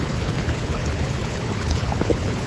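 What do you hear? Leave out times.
Steady rain falling, an even hiss with a few drops ticking.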